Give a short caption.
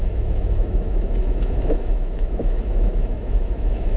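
Mercedes-Benz SLK 55 AMG's V8 running at a steady cruise on a wet road, heard from inside the cabin as a steady low rumble of engine and tyres, with a few faint clicks.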